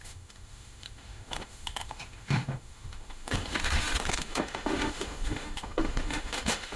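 Handling noise of a laptop being picked up and moved, its built-in microphone catching rubbing and a quick string of knocks and clicks. Faint scattered clicks at first, turning loud and dense about three and a half seconds in.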